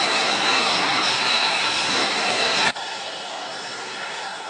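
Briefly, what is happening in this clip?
Lockheed Martin F-35 Lightning II's single jet engine running on the ground: a steady high turbine whine over rushing jet noise.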